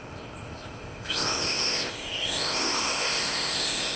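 Helicute H818HW Hero toy quadcopter's four small motors and propellers spinning up for takeoff. A high-pitched whine rises about a second in, dips briefly, then climbs again and holds steady.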